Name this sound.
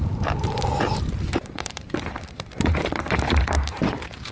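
scrubbing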